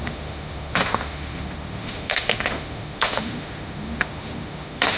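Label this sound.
knocks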